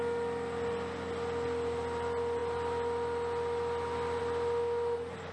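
Komatsu PC490 demolition excavator running, with a steady, loud, high-pitched whine held over the low engine hum; the whine cuts off a little before the end.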